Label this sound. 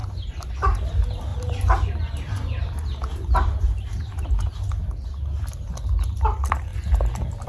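chicken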